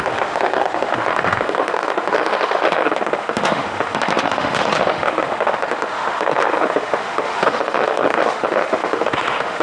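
Aerial fireworks display: many sharp bangs and crackles in quick succession as shells burst overhead.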